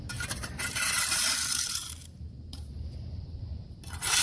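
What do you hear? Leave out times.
Steel trowel scraping over a concrete driveway slab in repeated short, irregular strokes, working wet concrete mix into a crack.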